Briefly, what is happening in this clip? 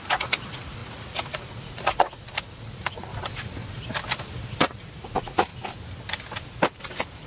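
Irregular metallic clicks and clinks of a 10 mm wrench working the screws that hold a motorcycle's rear fender, scattered unevenly, over a steady low hum.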